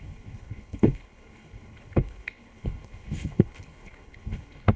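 Close-up eating sounds: wet mouth smacks and chewing, with scattered sharp clicks and knocks as a spoon and fingers scrape yogurt from clay pots. The loudest clicks come about a second in, at two seconds, a little past three and a half seconds, and near the end.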